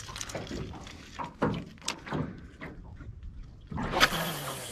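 Scattered light splashes and knocks of water and tackle, then about four seconds in a sudden hissing rush as a stick bait is cast out on a heavy fishing rod.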